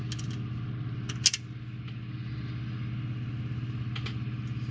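Small sharp clicks and taps of an Allen wrench and tiny screws being worked into a model hull section, the loudest about one and a half seconds in. Under them runs a steady low mechanical hum with a fast flutter, like an idling motor.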